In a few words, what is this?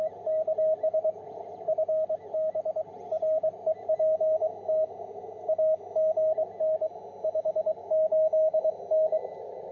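radio transceiver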